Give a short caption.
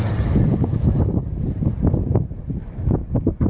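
Strong wind buffeting the microphone over the steady low hum of a running vehicle engine.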